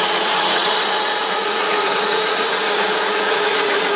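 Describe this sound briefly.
Electric stand mixer running its twin beaters through egg whites being whipped to stiff peaks.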